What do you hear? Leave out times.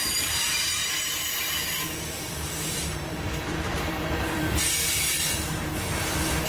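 Loaded coal hopper cars rolling past, wheels running steadily on the rails. A high-pitched wheel squeal comes and goes several times.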